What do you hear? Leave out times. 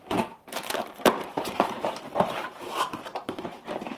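A cardboard box being opened.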